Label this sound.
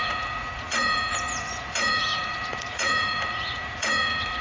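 crossing bell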